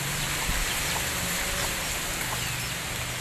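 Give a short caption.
Chickens clucking.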